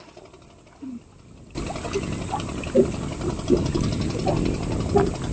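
Water sloshing and lapping with small splashes as a man wades chest-deep and reaches into the river to work a bamboo fish trap. It starts suddenly about one and a half seconds in, after a near-quiet opening.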